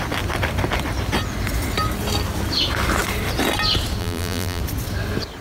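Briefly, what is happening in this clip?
Small hand trowel digging and scraping in dry, stony soil around a garlic plant, with many small clicks of stones and crumbling earth.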